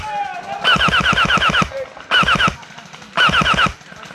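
Airsoft gun firing rapid full-auto bursts, about a dozen shots a second. The longest burst, about a second long, comes half a second in, and three shorter bursts follow.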